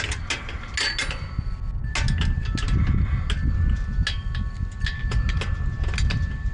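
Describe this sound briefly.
Scattered sharp metal clicks and clinks of pliers working on a tricycle's rear wheel hub, trying to loosen a stuck nut that keeps turning.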